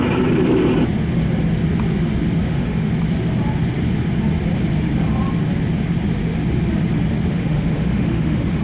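Steady low rumbling hum throughout, with a brief louder sound about half a second in.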